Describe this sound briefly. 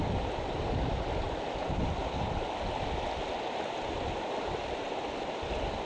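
Steady rushing of a fast, rocky trout-stream riffle.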